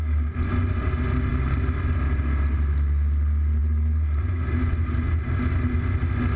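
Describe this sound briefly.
Motorcycle engine running steadily at road speed, its note shifting a few times as the throttle or gear changes.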